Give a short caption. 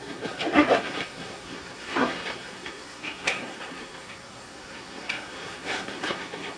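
Handling noise of a tripod being packed into its fabric carry bag: irregular rustling, clicks and knocks.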